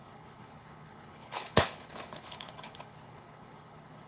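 Plastic DVD case handled in the hand: a small click about one and a half seconds in, then a sharp, much louder snap just before two seconds, followed by a few light plastic rattles.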